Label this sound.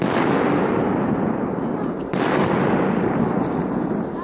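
fireworks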